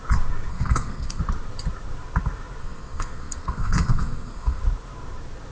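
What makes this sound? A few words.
computer mouse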